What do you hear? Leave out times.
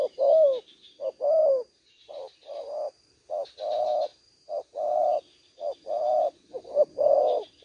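Spotted doves cooing.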